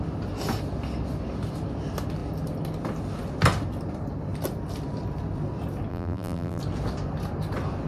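Scattered faint clicks and crinkles of a child handling and eating a piece of soft bread, with one sharper click about three and a half seconds in.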